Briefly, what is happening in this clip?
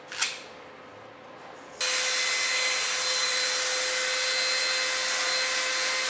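Handheld rotary tool with a small burr bit running at a steady high whine and grinding the steel of a machete blade just above its brass ferrule.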